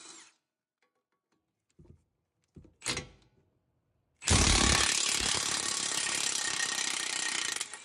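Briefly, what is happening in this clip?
Cordless impact wrench hammering out the 18 mm brake caliper bracket bolts.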